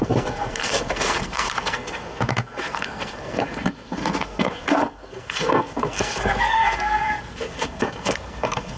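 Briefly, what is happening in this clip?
Sharp knocks, clicks and clatter from handling a particleboard speaker cabinet and a screwdriver.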